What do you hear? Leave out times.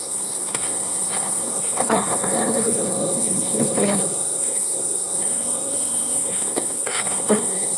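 A steady, high-pitched chorus of insects singing.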